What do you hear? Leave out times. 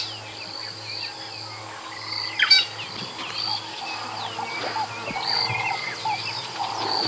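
Bush ambience: many small birds chirping over a steady, high-pitched insect trill.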